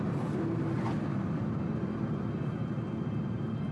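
Car engine and road noise heard from inside the cabin while driving at a steady speed: a continuous low rumble.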